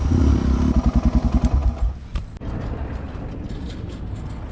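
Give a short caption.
Dual-sport motorcycle engine pulling away and accelerating through the gears, its pitch climbing and falling back with each shift.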